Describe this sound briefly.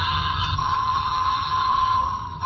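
Battery-powered Toys "R" Us Imaginarium Express toy train running on plastic track: its small electric motor and plastic gearbox whirring steadily.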